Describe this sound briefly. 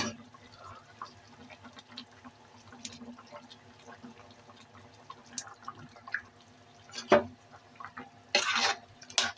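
Spoon knocking and scraping against a metal kadhai while stirring a thick simmering curry: a few scattered knocks.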